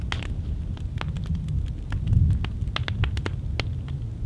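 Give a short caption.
Open fire burning a wooden frame, crackling with sharp irregular pops of burning wood.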